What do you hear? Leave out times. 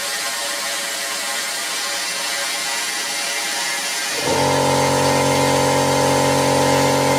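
Compressed-air cavity-wax spray gun hissing steadily as it sprays Fluid Film into a scooter frame's tubes.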